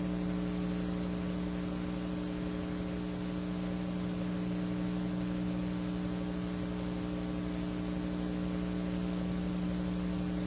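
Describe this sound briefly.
Steady electrical mains hum, unchanging throughout, over a faint hiss.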